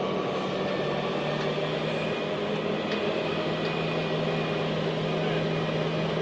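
Wiggins Marina Bull forklift's engine idling with a steady, even hum that does not change in pitch.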